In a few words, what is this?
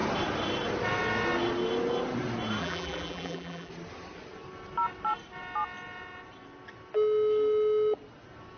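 telephone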